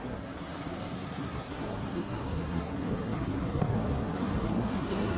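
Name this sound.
ocean waves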